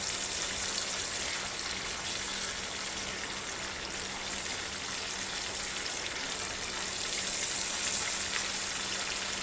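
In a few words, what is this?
frying oil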